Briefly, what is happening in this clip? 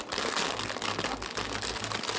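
Plastic wrap and small plastic bags of diamond painting drills crinkling as they are unwrapped and handled.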